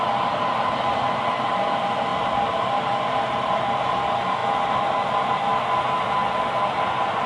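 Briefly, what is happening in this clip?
Sound decoders in HO-scale EMD GP7/GP9 model locomotives playing diesel engine sound through small speakers.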